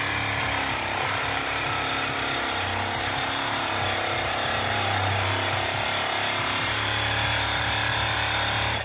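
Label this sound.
reciprocating saw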